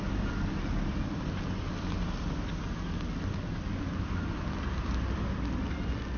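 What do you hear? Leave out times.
Road traffic on a wet street.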